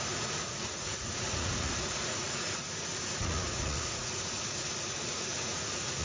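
Steady hiss of compressed air through a gravity-feed spray gun spraying matte clear coat onto the roof of a minibus.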